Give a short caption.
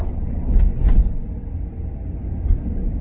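A car driving, with a steady low rumble of engine and road noise.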